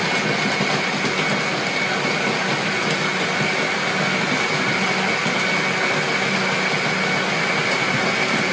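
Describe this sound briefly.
Countertop electric blender running on a jug of fruit juice.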